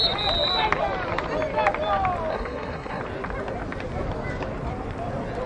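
Several voices calling and shouting at a distance over a low steady rumble, with a brief high steady tone shortly after the start lasting under a second.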